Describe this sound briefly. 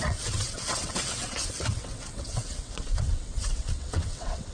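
Irregular soft hoof thuds and scuffing as a Fjord horse and a donkey walk about on dirt and wood chips, with a few heavier footfalls.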